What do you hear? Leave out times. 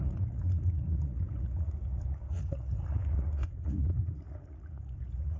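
Muffled low rumble of water moving over an underwater camera's microphone, rising and falling, with a gurgling swish now and then as the camera is moved through the water.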